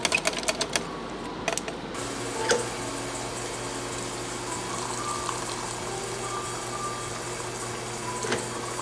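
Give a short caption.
Clicks and rustles as a tea bag is dropped into a plastic pitcher.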